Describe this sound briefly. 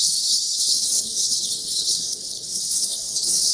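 A steady, loud high-pitched hiss that flickers without a break, with a faint low murmur beneath it.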